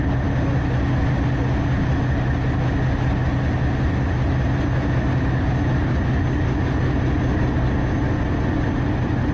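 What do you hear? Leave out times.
Large marine diesel engines running steadily in a ferry's engine room: a loud, unchanging drone with a deep hum and a thin high whine over it.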